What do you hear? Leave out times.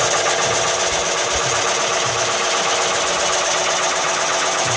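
A long-handled gouge cutting the inside of a large oak bowl spinning on a Heyligenstaedt VB36 lathe: a steady cutting noise over the running lathe, pulsing fast and evenly.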